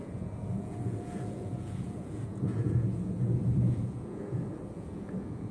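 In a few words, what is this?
rumble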